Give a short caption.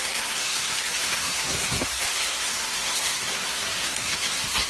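Heavy rain mixed with hail falling in a steady hiss, dotted with sharp ticks of hailstones striking.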